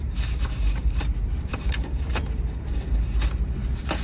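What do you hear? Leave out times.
Steady low hum inside a car, with irregular small scrapes and clicks of things being handled close by.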